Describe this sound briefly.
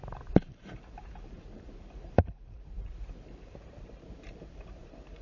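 Cold lake water surging in and out around a GoPro held underwater.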